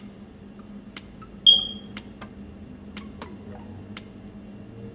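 Steady ticking, about one tick a second, over a faint low hum. About one and a half seconds in comes a single sharp ping with a short ringing tail, the loudest sound.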